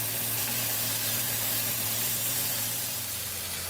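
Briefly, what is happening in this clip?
Fish curry sizzling in a pan on the stove, the hiss swelling and fading in several stretches over a steady low hum.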